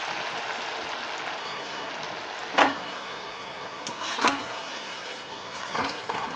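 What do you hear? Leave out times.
Corn-flour-coated macaroni deep-frying in hot oil, a steady sizzle. A few sharp clinks of a steel slotted spoon stirring in the wok come through.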